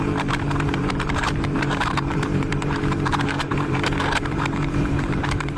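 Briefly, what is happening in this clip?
Outboard motor of an inflatable boat running steadily at speed, a constant hum that does not change pitch, with frequent short knocks of water slapping the hull.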